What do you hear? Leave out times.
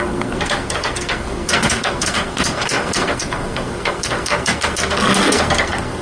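Flexible water-cooling tubing handled and dragged through a PC case.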